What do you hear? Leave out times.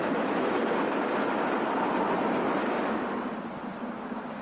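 Steam-hauled passenger train passing close behind LMS Princess Royal class Pacific 6201 Princess Elizabeth.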